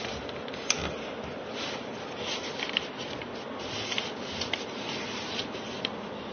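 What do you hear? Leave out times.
A sheet of A4 paper being folded and creased by hand: faint rustling and sliding of the paper.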